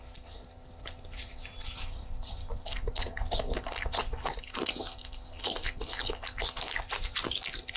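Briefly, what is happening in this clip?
Close-miked eating of crusty baked bread: crunching and chewing, with the loaf torn apart in plastic-gloved hands, many small sharp crackles close together.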